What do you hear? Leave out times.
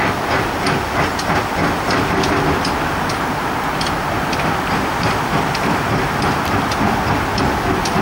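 GWR pannier tank steam locomotive 1369 working a passenger train, a regular steam exhaust beat that quickens and grows louder as the engine comes nearer.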